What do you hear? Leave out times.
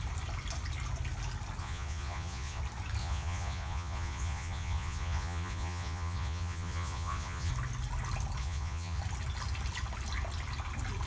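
Water running and trickling steadily into a shallow tiled tank, over a steady low rumble.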